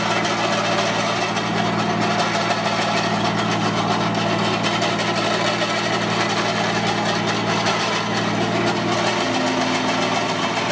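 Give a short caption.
Avant 635 compact loader's diesel engine running steadily under load, powering the hydraulic Slanetrac finger-bar hedge trimmer as it cuts through hedge branches.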